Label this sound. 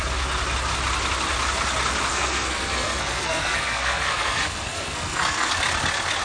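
truck engine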